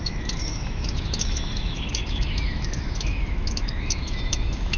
inside the pool, mariborski otok - white dots, walking
blue deepens with dark clouds below puddles, pink raincoat with white dots, who would imagine more disturbing creature in this greenish-scape ...